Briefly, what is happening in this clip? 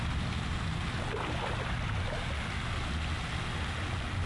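Steady wind rumbling on the microphone beside a pond, with a few short, faint voices.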